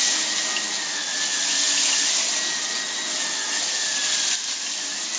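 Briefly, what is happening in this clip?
Shark Navigator Lift-Away Pro upright vacuum running with its roller brush on, pushed back and forth over carpet to pick up ground-in sand, cat litter, rice and hair: a loud rush of air with a steady high motor whine, swelling and easing with the strokes.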